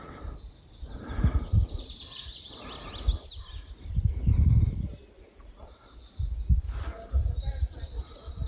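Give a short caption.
A small songbird sings the same short phrase of rapid high notes several times over, with faint low rumbles and rustling between the phrases.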